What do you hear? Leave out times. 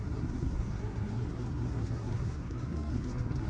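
Steady car cabin noise while driving on a wet expressway in rain: tyre and road noise from the wet surface with the engine and rain on the car, heard from inside the car.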